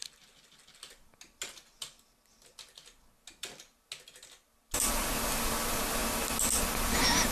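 Computer keyboard keystrokes: a few faint, scattered clicks while a line of code is edited. About four and a half seconds in, a loud, steady rushing noise starts suddenly and covers the rest, with a few clicks within it.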